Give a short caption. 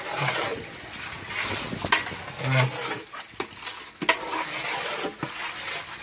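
A long metal ladle stirs a large batch of chicken pieces frying in masala in a big aluminium pot. The ladle scrapes and clanks against the pot at irregular intervals.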